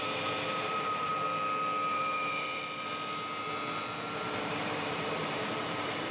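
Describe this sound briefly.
Milling machine running with a steady whine as its cutter shapes an acetate eyeglass temple.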